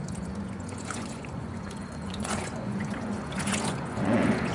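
Water trickling and splashing in a pot of hot water as a wax-covered batik shirt is worked in it to boil the wax out. Several short splashes come at irregular moments over a low steady hum.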